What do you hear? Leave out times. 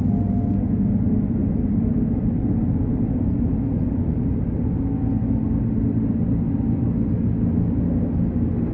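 JR Kyushu 813 series electric train running along the line with a steady low rumble and hum.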